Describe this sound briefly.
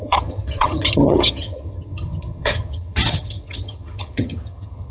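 Irregular light taps and clicks of steps and dog claws on a wooden deck.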